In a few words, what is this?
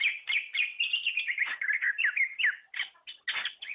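leafbird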